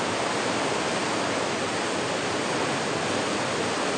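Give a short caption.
Steady, loud rush of white water pouring through a rocky waterfall.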